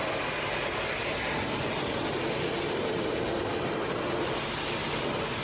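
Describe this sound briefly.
Self-service car wash pressure-washer lance spraying a car wheel and tyre.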